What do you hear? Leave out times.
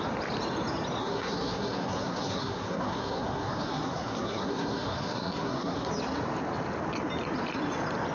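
A cat eating wet food from a plastic tub.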